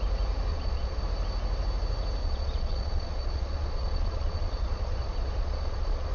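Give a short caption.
Diesel locomotive running at low power as it draws a heavy stone train slowly forward, a steady low engine rumble.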